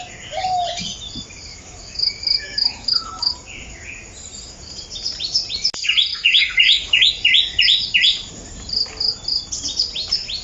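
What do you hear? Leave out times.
Birds singing and calling, with varied chirps and fast trills, over a steady, fast-pulsing cricket chirp.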